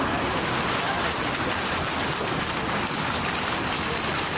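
Fountain water jets spraying up and splashing back into a pool: a steady rushing splatter of falling water.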